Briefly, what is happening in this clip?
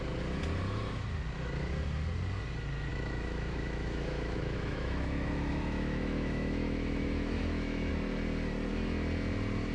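Honda CRF250L Rally's single-cylinder four-stroke engine running as the bike is ridden, revs rising and falling with the throttle.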